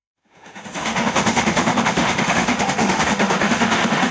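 Steam train running at speed, fading in after nearly a second of silence, with a dense, fast rhythm of beats.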